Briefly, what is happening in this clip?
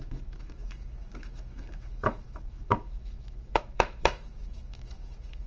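Tarot cards being shuffled by hand: several short swishing bursts of cards sliding together.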